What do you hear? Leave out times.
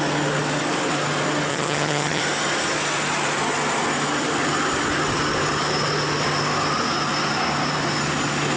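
Heavy diesel truck-trailer's engine pulling under load up a steep grade, a steady drone with a constant low hum.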